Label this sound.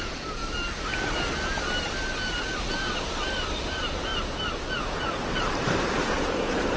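waves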